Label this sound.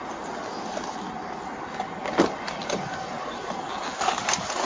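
traffic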